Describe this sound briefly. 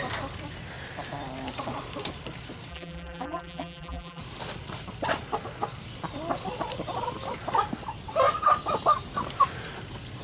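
Chickens clucking in short calls.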